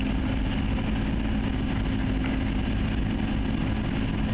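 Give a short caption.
Diesel shunting locomotive's engine running with a steady low drone.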